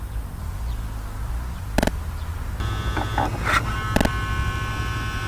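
A low steady hum, with two sharp clicks about two seconds apart. From about two and a half seconds in, a faint steady high electric whine sounds over the hum.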